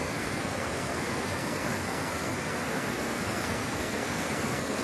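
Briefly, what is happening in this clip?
Muddy floodwater rushing across a washed-out road and pouring off its broken edge.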